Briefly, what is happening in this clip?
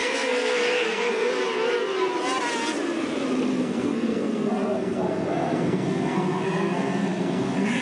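A pack of 600cc micro sprint cars racing, their high-revving motorcycle engines overlapping in a loud, wavering drone.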